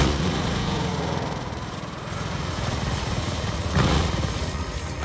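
Sport motorcycle engine running with a steady low note as the bike rides off. The sound eases over the first couple of seconds after a louder start, then picks up slightly about four seconds in.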